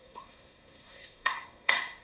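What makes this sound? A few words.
spoon stirring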